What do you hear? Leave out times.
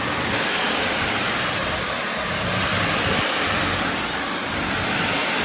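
Upright vacuum cleaner running on a hardwood floor, its steady rushing sound swelling and fading as it is pushed back and forth.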